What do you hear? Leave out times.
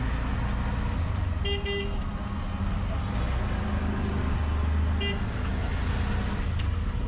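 Auto-rickshaw engine running with a steady low rumble as it rides through traffic.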